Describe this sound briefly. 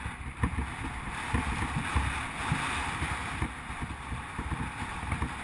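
Mountain bike tyres rumbling over a rough gravel track, with frequent irregular jolts and rattles from the bumps, under steady wind noise on the camera's microphone.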